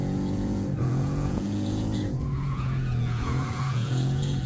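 A car drifting: its engine runs at high, steady revs while the tyres squeal. The engine note dips briefly a little over two seconds in, then picks straight back up.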